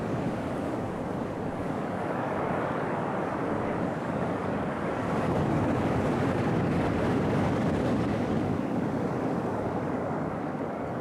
Soundscapes > Nature
Closer Ocean Waves on Pebbly Beach - Iceland (loop)
Recorded at Djupalonssandur Beach in Iceland with my Tascam X6. Very light EQ applied. Loops seamlessly. In the same alcove as the previous recording, but for this one I got right up next to the water to better capture the frothy sound of the water receding over the black pebbles. Had more wind to deal with and chop out in processing but overall I think this sounds a little nicer.
snaefellsnes, shore, breaking-waves, loop, seashore, Portacapture, wave, relaxing, rocky, ambience, X6, crashing, ambient, beach, seaside, pebbly, frothy, pebble, field-recording, coast, windy, nature, Tascam, sea, ocean, iceland, water, waves, surf, Djupalonssandur